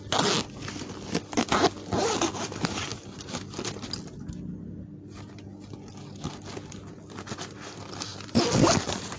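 Zipper on a backpack pocket being pulled along in several short runs, with the rustle of the bag's fabric being handled. There is a lull in the middle and a louder zip near the end.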